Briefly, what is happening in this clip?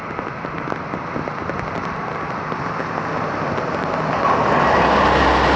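Torrential rain pouring, with many sharp drops cracking against the microphone and gear.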